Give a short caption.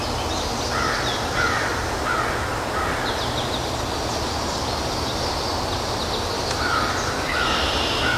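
Woodland birds calling in four bouts of quick repeated notes, harsh and crow-like, over a steady low background rumble.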